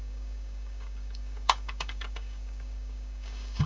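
Plastic clicks and a low knock from handling a Sanyo M-G95 Walkman cassette player after batteries go in. One sharp click comes a little under two seconds in, a few lighter clicks follow, and a knock comes near the end. No motor runs, because the unit is dead.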